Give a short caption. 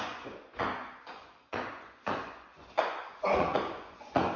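Table tennis rally.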